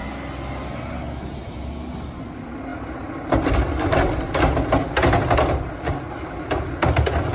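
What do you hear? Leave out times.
Mack garbage truck's diesel engine held at raised revs while the Curotto-Can arm works.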